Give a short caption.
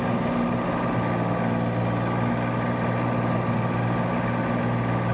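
Cessna 182T's six-cylinder Lycoming IO-540 engine and propeller at full takeoff power, a steady drone heard inside the cabin through the takeoff roll, lift-off and climb.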